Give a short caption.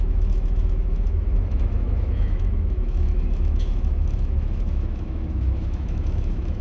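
A Volvo B7TL double-decker bus heard from inside the saloon while on the move. Its six-cylinder diesel gives a steady low rumble with a faint whine that rises and falls, and there are a few brief rattles.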